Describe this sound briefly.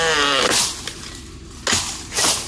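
Steel dodos chisel on a long pole chopping through oil palm frond bases during pruning.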